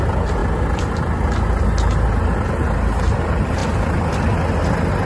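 Truck engine idling with a steady low rumble.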